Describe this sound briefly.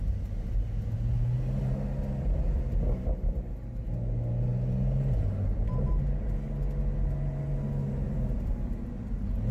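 Porsche 911 (992) flat-six engine with sports exhaust, heard from inside the cabin through a phone's built-in microphone as the car drives, its note rising and falling repeatedly as it accelerates and eases off.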